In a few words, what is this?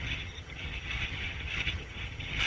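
skis on snow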